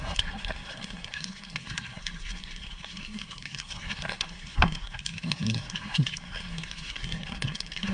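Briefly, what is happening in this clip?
Underwater sound heard through a submerged camera.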